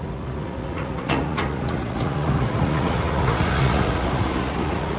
岐頭碼頭, Baisha Township - In the dock
In the dock
Zoom H2n MS+XY
Penghu County, Baisha Township, 22 October 2014, 10:26